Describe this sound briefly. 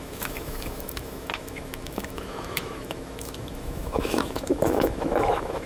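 Knife and fork cutting through chicken enchiladas topped with crunchy Fritos, with scattered small clicks and scrapes close to the microphone.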